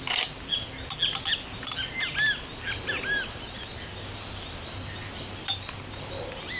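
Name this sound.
camera shutter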